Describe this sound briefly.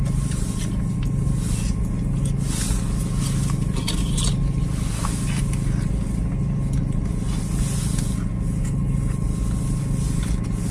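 Steady low engine drone with an even pulsing beat, heard inside a car's cabin, with a few faint rustles and clicks of movement in the seat.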